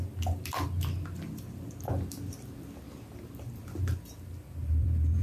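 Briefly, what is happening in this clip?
A hand squelching and squeezing wet, sticky bread dough in a stainless steel bowl.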